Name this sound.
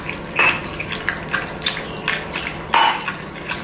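puppies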